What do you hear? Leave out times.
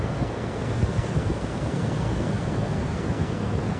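Ocean surf breaking and washing up a sandy beach as a steady rush, with some wind rumbling on the microphone.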